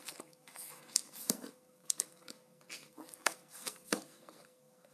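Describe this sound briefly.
Cardboard laptop box being opened by hand: scattered sharp taps, clicks and scrapes from the box and its flaps.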